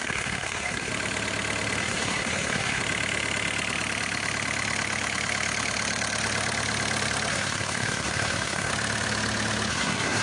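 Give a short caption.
Old tractor engine idling steadily as it warms up, an even, unchanging running sound.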